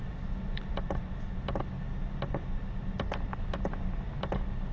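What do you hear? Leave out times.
Typing on a computer keyboard: separate keystrokes in short, irregular runs with pauses between them, over a steady low hum.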